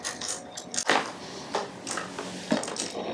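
Irregular metal clicks and clinks of a hand tool working a Denali fork-tube light mount clamp as it is tightened on a motorcycle fork leg, with a louder knock about a second in and another about two and a half seconds in.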